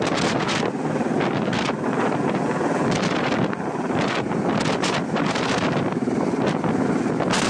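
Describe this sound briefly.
Helicopter running overhead with a cow slung beneath it on a long line, its rotor and engine noise mixed with wind buffeting the microphone.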